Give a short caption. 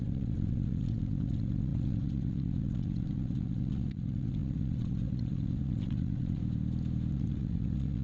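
Motorcycle engine running steadily under way, heard from on board, as the heavy road-tyred bike rides a slick wet mud road.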